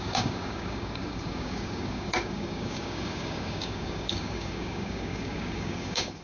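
Butcher's knife cutting up a skinned raw chicken on a wooden block, the blade knocking sharply against the block four times, about every two seconds, over a steady low background noise.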